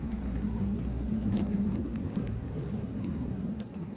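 A black plastic bin bag being handled, with a few faint crinkles over a steady low rumble.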